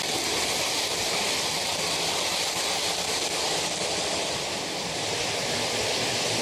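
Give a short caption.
OO gauge model trains running past close by.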